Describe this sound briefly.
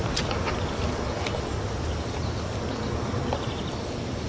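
Jet aircraft engine noise dying away into a steady low rumble and hiss.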